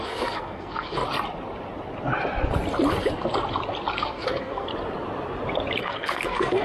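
Shallow river water trickling and splashing around the angler's hand as a small hooked trout is grabbed in the water, with irregular splashes, the busiest about a third of the way in and again near the end.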